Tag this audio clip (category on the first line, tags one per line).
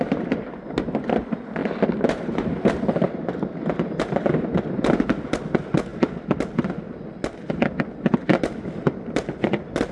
Soundscapes > Urban
2026
FIRECRACKS
FIREWORKS